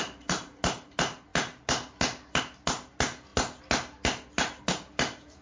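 Iron rod hammering a charger against a concrete floor: about sixteen sharp blows at roughly three a second, stopping shortly before the end.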